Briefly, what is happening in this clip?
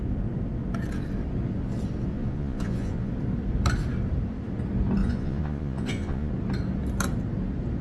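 Metal spoons and forks clinking and scraping against plates and bowls while eating: scattered sharp clinks, some close together, over a steady low background hum.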